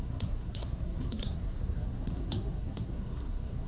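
Irregular clicking of a computer mouse, roughly two clicks a second and unevenly spaced, some in close pairs, over a faint steady low hum.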